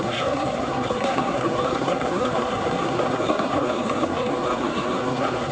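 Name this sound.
drill press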